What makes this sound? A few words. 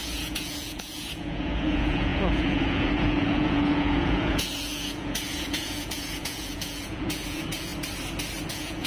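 spray gun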